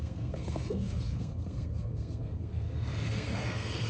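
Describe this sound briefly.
Hands handling hydraulic hoses and wiring on a snowblower attachment, with light rubbing and a few small clicks over a steady low rumble.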